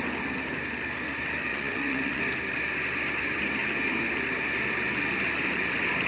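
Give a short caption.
Petrol pump running as fuel flows through the nozzle into a car's tank: a steady rushing hiss over a low hum, growing slightly louder. It is heard through a worn 16mm film optical soundtrack.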